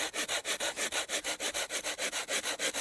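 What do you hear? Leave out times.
Small hand saw cutting through a dead branch braced on a log, in three bouts of fast, even back-and-forth strokes with short pauses between them.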